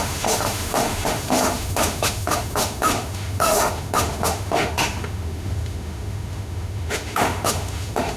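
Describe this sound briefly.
A steel ladle scrapes and clinks against an aluminium kadai, stirring cashews, black peppercorns and cumin seeds frying in hot ghee, with the ghee sizzling underneath. The stirring comes in two bouts.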